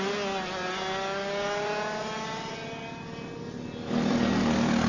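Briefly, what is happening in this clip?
Shifter karts' two-stroke engines buzzing loudly around the track, one engine climbing steadily in pitch as it accelerates.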